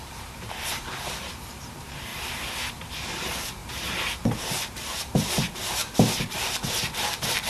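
Paintbrush bristles stroking across a wooden cabinet top, brushing on a thick coat of polyacrylic topcoat. The strokes come slowly at first, then quicken to about four a second near the end, with a few soft knocks along the way.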